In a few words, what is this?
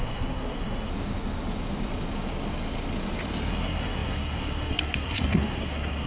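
car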